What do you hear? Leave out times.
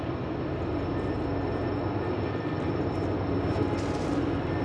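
Steady low drone of an approaching freight train's diesel-electric locomotives, still out of sight around the curve, growing slowly louder.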